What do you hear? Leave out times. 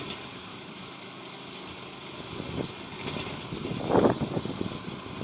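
Small engine of a walk-behind wheat reaper-binder running steadily, growing louder as the machine comes closer.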